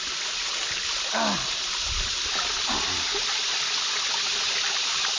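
Shallow rocky stream trickling with a steady hiss as a soft plastic water bladder is dipped and filled in it. There is a low thud about two seconds in.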